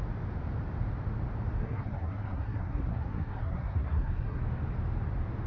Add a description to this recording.
This was recorded at the corner of Cedar Creek Park at Ott st and Hamilton st. It was recorded at night with a Sony recorder.